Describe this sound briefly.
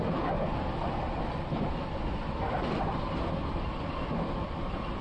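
Nankai airport express electric train running between stations, heard from inside the car: a steady rumble of wheels on rails and running gear.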